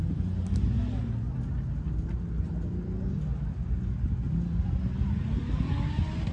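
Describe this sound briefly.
Off-road vehicle's engine revving up and down while it labours through a mud obstacle, its pitch rising and falling.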